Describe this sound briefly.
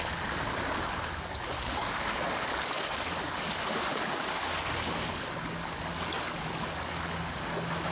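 Small waves breaking and washing up a sandy beach.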